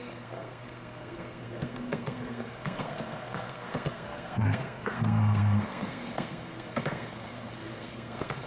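Keystrokes on a computer keyboard, irregular and unhurried, with a brief low voice sound about four and a half seconds in.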